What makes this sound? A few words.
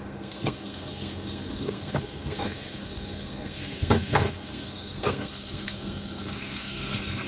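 water tap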